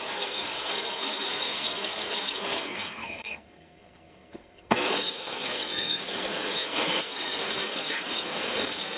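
Benchtop table saw cutting through a thin wooden kumiko lattice panel, heard faintly as a steady hiss, broken by a second or so of dead silence about three seconds in.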